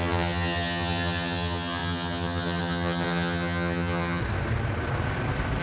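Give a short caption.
Antonov An-225 Mriya's six turbofan engines at takeoff power: a loud, steady jet roar as the aircraft lifts off and climbs.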